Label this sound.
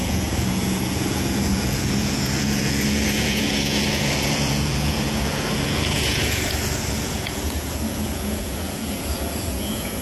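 engine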